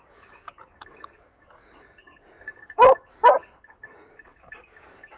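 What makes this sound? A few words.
dog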